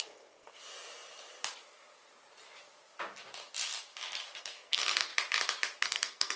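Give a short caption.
Plastic clicking and creaking as a Philips Sonicare toothbrush handle is twisted and worked open, its bottom cap and inner unit pulling loose from the housing.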